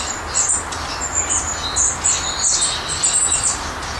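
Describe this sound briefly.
Small birds chirping throughout with many short, high calls, some of them falling in pitch, over a steady low rumble.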